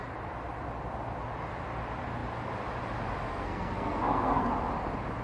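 Steady low outdoor rumble that swells for about a second midway, with a crow cawing faintly near the start.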